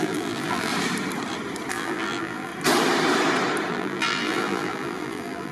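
Loud, steady rushing noise with no clear pitch, jumping up abruptly about three seconds in.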